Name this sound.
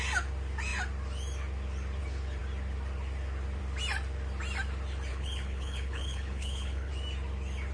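chicken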